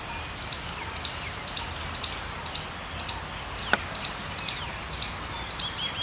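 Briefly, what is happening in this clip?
Birds calling in the trees.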